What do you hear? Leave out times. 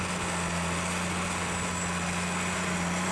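Diesel engines of New Holland farm tractors running under load while pulling reversible mounted ploughs, in several clips cut together.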